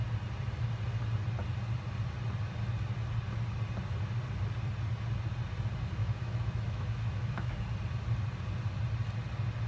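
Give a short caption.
A steady mechanical hum with a low drone, like a kitchen fan or appliance running, with a few faint clicks of a wooden utensil against a stainless steel pan as pasta is tossed.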